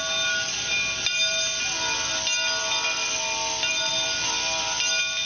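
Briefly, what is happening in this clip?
Steam locomotive moving slowly with its cylinder cocks open: a loud, steady hiss of steam jetting out beside the cylinders.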